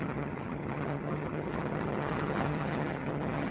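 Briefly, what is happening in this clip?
Steady wind rushing over the microphone of a bicycle-mounted action camera while riding, with tyre and road rumble underneath. A few soft knocks come through from bumps in the path.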